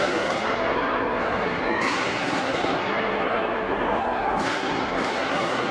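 Gunshots echoing through a huge station hall: single sharp reports about half a second and two seconds in, then two in quick succession near the end, each trailing off in a long reverberation over a steady background din.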